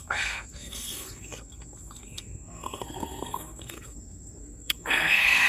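A person sucking cooked snails out of their shells: short slurps, the loudest and longest near the end, with small clicks of shell between them.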